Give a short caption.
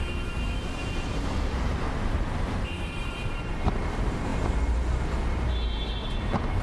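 Street traffic: cars and taxis passing, a steady low rumble of engines and tyres, with three short high-pitched tones in the traffic noise.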